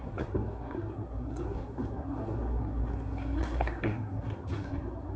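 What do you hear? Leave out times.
Wooden spatula stirring a thin gelatin mixture in a rice cooker's inner pot: liquid sloshing, with irregular clicks and scrapes of the spatula against the pot.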